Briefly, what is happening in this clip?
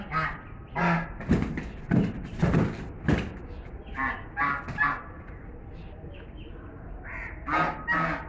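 Chinese geese honking in a long run of short, repeated calls while two of them fight.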